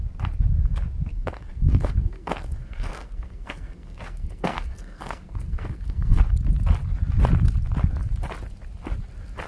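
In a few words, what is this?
footsteps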